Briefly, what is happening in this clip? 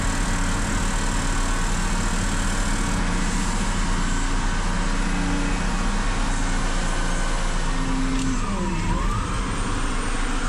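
Volvo L350H wheel loader's diesel engine running steadily, heard from inside the cab.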